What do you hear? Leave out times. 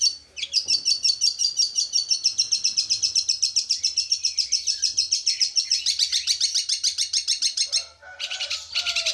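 Long-tailed shrike (cendet) singing. It starts with a string of short, separate high phrases.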